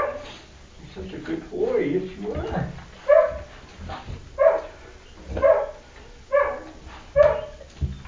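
A dog whining in short, high cries, faint, about six of them, most roughly a second apart.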